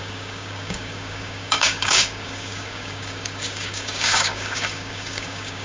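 A quick cluster of sharp clicks and taps about one and a half seconds in, then a soft papery swish about four seconds in as a page of a paper instruction manual is turned, over a low steady hum.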